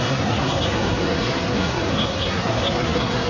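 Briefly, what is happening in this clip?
Steady city road traffic noise, with the engines of passing buses and heavy vehicles running.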